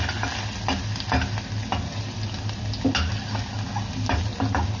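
Chopped garlic and julienned ginger sizzling in a little hot oil in a stainless steel kadhai, stirred with a slotted metal spatula that scrapes and clicks against the pan at irregular moments.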